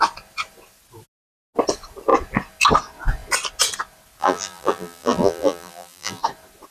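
Close-miked wet mouth noises of eating fufu dipped in soup: quick smacks and slurps while chewing and sucking sauce off the fingers, briefly pausing about half a second in.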